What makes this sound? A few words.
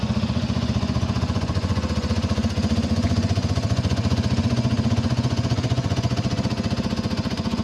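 ATV engine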